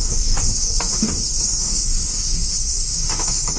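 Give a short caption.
Cicadas buzzing steadily in a high, unbroken chorus over a low rumble.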